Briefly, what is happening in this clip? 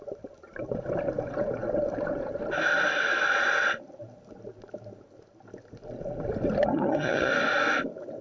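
Scuba diver breathing underwater through a regulator in a full-face mask.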